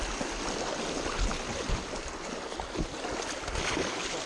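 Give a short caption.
Fast river current rushing and splashing right by the microphone, a steady wash of water noise broken by irregular sharp splashes.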